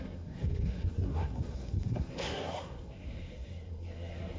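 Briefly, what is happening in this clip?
Waste water glugging and gurgling as it drains from a 21-gallon portable RV waste tote through a sewer hose.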